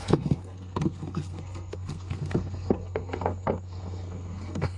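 A small yellow perch being unhooked on a plastic kayak: irregular knocks and clicks as the fish and the hooked lure bump and rattle against the hull, over a steady low hum.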